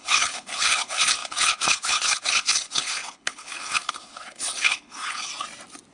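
Fingerboard grinding back and forth along the edge of a Black River Ramps box: a fast run of scrapes, about four a second, easing into softer rubbing about three and a half seconds in, with a few sharp clicks as the board knocks against the box.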